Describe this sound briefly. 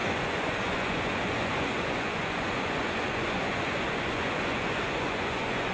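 Mountain stream rushing and splashing down small cascades over rocks: a steady, even rush of water.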